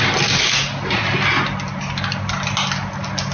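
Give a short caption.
Clattering and scraping of kitchen utensils: a metal spatula and a baking tray knocking against a frying pan and the stove, in two bursts, over a low steady hum.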